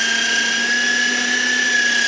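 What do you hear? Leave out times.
Electric meat grinder running continuously as vegetables are pushed through it: a steady motor whine whose pitch sags slightly now and then.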